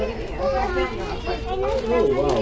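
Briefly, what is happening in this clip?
Overlapping chatter of adults and children talking and calling out over one another.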